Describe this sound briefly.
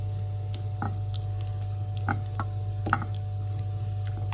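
Wet squelches of a hand squeezing and turning chicken pieces in thick flour batter in a glass bowl: about a dozen short, soft squishes at irregular intervals. A steady low hum runs underneath.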